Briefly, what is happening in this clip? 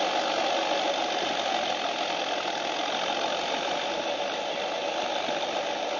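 Swaraj 843 XM tractor's diesel engine running steadily while it pulls a rotavator through flooded paddy mud, slowly getting quieter as it moves off.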